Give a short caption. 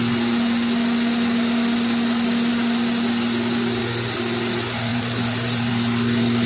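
CNC router's HSD spindle cutting grooves into a white plastic sheet, with a steady machine drone holding a strong hum.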